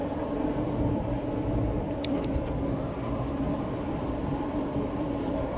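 Cyrusher Ranger fat-tyre e-bike rolling along a tarmac road: a steady riding hum with a constant low tone and wind on the microphone. Two short sharp clicks come about two and a half seconds in.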